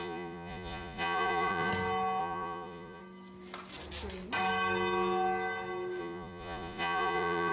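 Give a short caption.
Church bells rung full-circle by hand from the ringing chamber below.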